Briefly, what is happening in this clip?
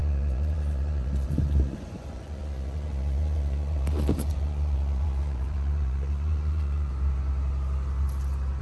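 Steady low rumble.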